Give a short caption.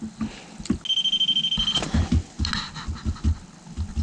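Electric wakasagi reel's fish alarm beeping to signal a bite.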